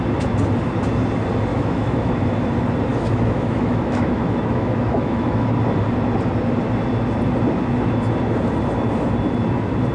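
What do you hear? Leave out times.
Steady running noise heard inside a limited express electric train at speed: a continuous low rumble of wheels on rail with faint steady hums and a few faint clicks.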